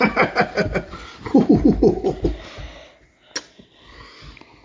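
Goat kid grunting in two quick runs of short, rhythmic grunts while being roughhoused by hand, the second run ending about two and a half seconds in. A single sharp click follows about a second later.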